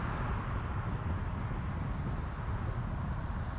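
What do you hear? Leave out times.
Steady road noise from a car driving along an expressway: a low rumble of tyres and wind.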